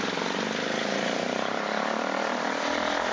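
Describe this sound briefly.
Motorcycle engine running steadily while the bike rides slowly along a narrow lane, heard from the rider's seat.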